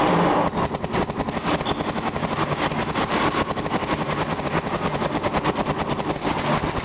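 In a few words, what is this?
paintball marker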